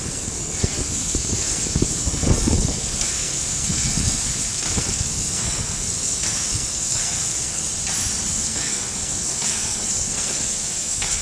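Harz narrow-gauge steam tank locomotive moving slowly, steam hissing steadily from around its cylinders with a regular chuff. A gust of wind hits the microphone about two and a half seconds in.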